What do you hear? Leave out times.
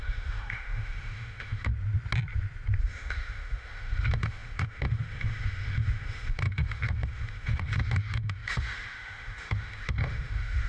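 Ice hockey from a helmet-mounted camera: skate blades scraping and carving the ice, with a steady low rumble on the microphone from the skater's motion. Frequent sharp clacks of stick and puck on the ice and boards.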